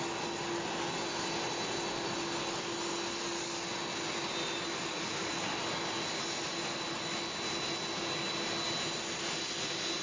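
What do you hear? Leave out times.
Air Force One, a Boeing VC-25A (747), taxiing with its four General Electric CF6 turbofan engines at low thrust: a steady rushing hiss with a steady high whine.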